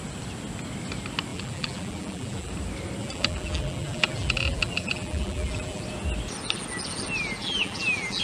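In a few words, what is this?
bird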